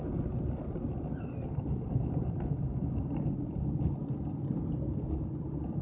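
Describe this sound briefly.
Car driving at low speed heard from inside the cabin: a steady low rumble of engine and tyre noise, with faint scattered ticks over it.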